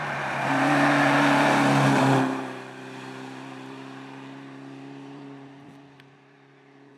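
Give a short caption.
Skoda Sport racing car's small four-cylinder engine running hard at high revs, its pitch climbing as it accelerates through the bends. Several passes are joined by sudden cuts.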